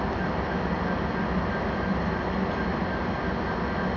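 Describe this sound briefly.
Diesel locomotive of a commuter train idling steadily.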